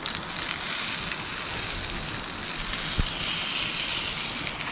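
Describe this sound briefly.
Food sizzling in oil in a frying pan over an open wood fire, a steady hiss peppered with small crackles.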